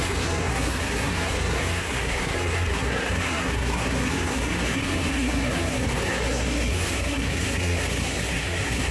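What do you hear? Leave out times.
Engine of a mobile-home moving machine running steadily under a manufactured-home section as it moves it, with a constant low rumble.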